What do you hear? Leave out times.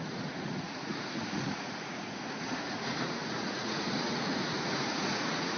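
Ocean surf breaking and washing toward shore, with wind buffeting the microphone.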